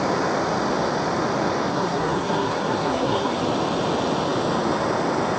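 Handheld gas torch burning with a steady hiss as its flame heats a copper washer red hot to re-anneal it.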